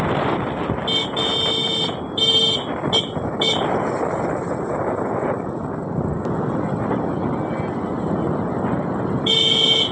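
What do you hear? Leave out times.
Wind rushing over the microphone of a moving vehicle on the road.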